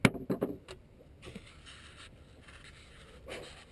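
A sharp click about a quarter second in and a few lighter clicks after it, then stretches of rustling and crunching, as of a hunter moving over dry crop stubble.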